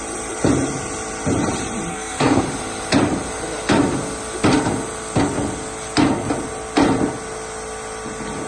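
A large cylindrical engine air filter element knocked against an aluminium checker-plate table, about nine knocks spaced under a second apart and one more near the end, shaking out the desert sand clogging it.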